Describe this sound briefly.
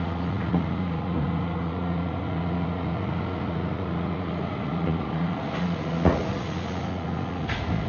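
A steady low mechanical hum.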